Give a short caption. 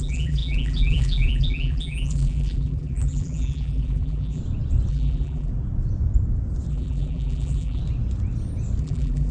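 Backyard songbirds calling.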